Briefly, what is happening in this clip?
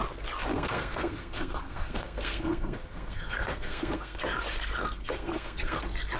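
Close-up chewing of mouthfuls of matcha shaved ice, a dense run of small crunches, with a metal spoon scooping the ice in a plastic tub.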